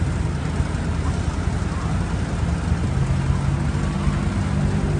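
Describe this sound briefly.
Street traffic at an intersection over a steady low engine idle.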